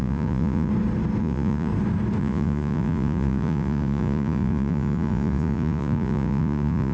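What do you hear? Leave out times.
Steady cabin drone inside a Boeing 737-800 on final approach: its CFM56 turbofan engines and the rushing airflow, with a constant low hum running under it.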